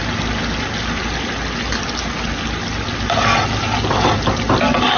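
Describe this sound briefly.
Roux gravy with chicken broth simmering and bubbling in a cast-iron skillet.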